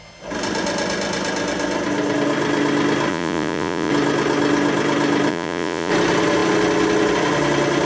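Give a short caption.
A 100-ton hydraulic press running steadily as its ram crushes a compacted block of aluminium foil: a mechanical buzz that grows a little louder.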